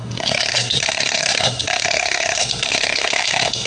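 Raccoon chittering: a rapid rattling trill in runs of about a second, broken by short pauses.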